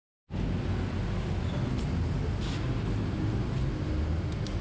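Silence for about half a second, then a loud, steady low rumble of background noise with a few faint clicks.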